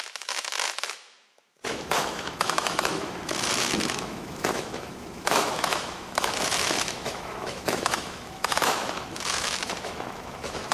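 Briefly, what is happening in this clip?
Roman candles firing.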